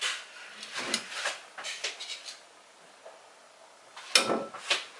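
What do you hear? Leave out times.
Kitchen utensils clinking and tapping against metal and glass bowls while boiled potatoes are handled for potato salad.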